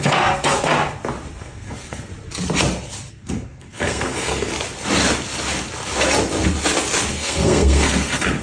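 Rummaging through foam packing in a wooden shipping crate and lifting out a plastic-wrapped part: scattered scuffs and knocks, with two dull thumps near the end.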